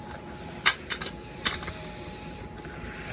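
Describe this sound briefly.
Sharp plastic clicks and clacks from fire alarm manual pull stations being handled, a few at irregular intervals.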